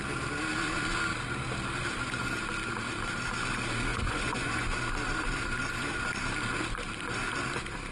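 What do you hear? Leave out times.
Quad (ATV) engine running under way on a trail.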